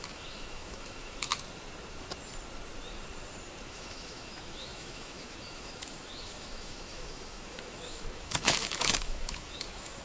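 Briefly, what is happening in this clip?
Camp cooking handling sounds: scattered clicks and clinks of utensils and cookware.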